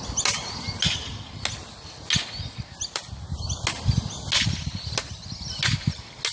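Sharp wooden clacks of stick-fighting strikes: long wooden training sticks hitting an umbrella held up to block. There are about ten hits at an even pace, roughly three every two seconds, with a couple of lighter taps near the end.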